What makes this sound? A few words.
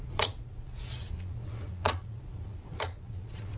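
slime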